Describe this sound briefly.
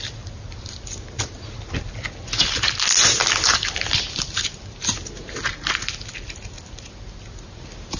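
Hands squeezing and pulling at a foam squishy toy.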